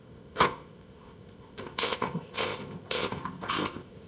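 Socket ratchet tightening a lawn mower's rear wheel mounting bolt: a single knock about half a second in, then four short bursts of ratchet clicking about half a second apart.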